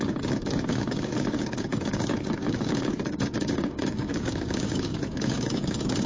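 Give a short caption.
Wiegand summer bobsled running down its metal trough: a steady rolling rumble from the sled's wheels on the track, with many small rattles and knocks.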